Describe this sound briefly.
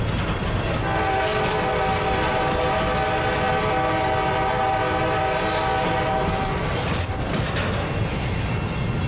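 Empty covered hopper cars rolling past, the wheels clattering over rail joints, while the lead GE C44-9W locomotive's chord air horn sounds up the line.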